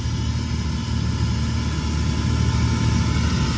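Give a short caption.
John Deere tractor diesel engine running steadily during field work, its loudness swelling and easing slowly.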